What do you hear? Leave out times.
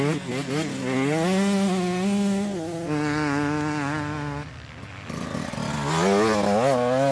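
Dirt bike engines accelerating hard, one bike after another, three runs in all. Each engine note climbs in pitch, steps down at a gear change and climbs again.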